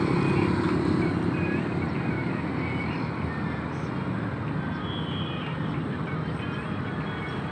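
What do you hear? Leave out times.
Roadside traffic.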